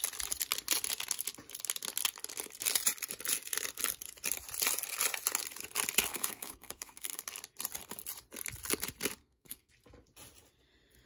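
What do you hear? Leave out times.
A shiny 2020-21 Metal Universe hockey card pack wrapper being torn open and crinkled by hand, a dense, irregular crackle.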